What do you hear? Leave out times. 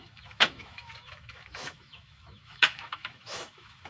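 Chickens clucking.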